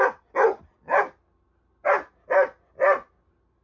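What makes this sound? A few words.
dog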